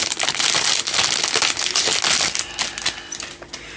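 Clear plastic polybag crinkling as hands pull grey plastic model-kit runners out of it, a dense crackle that peaks just past two seconds and dies away in the last second.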